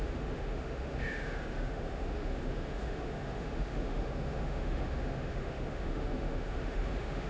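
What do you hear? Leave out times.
One-ton truck cruising at highway speed: steady low engine and road noise with no change in pace.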